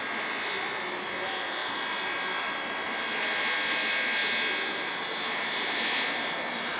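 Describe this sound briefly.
Queensland Rail BB18¼ steam locomotive standing at the platform with a steady hiss of escaping steam.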